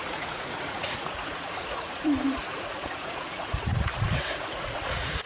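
Steady background rush of running water, with a cluster of soft low thumps about four seconds in.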